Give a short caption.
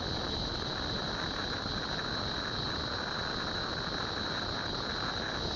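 Helicopter running on the ground with its rotor turning: a steady loud rush of engine and rotor noise with a constant high whine on top.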